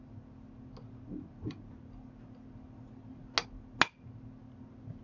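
Light metal taps of a steel punch on a rifle sight base in its dovetail: two faint ticks, then two sharp, louder taps about half a second apart around three and a half seconds in. The taps bend the edges of tin-foil shims in to tighten a loose dovetail joint.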